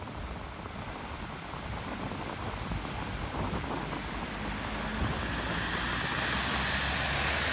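A vehicle driving through a flooded ford: its engine and the rush of water it pushes grow steadily louder as it comes closer, loudest near the end.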